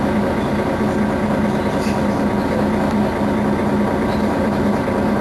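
Mercedes-Benz Citaro Facelift city bus engine idling at a standstill: a steady running sound with a constant hum.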